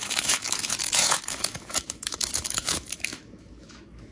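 Foil wrapper of a Pokémon Brilliant Stars booster pack being torn open and crinkled by hand, a dense crackling with sharp snaps that dies down after about three seconds.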